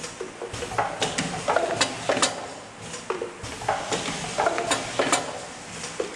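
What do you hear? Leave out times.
Automatic cup filling and lidding machine running.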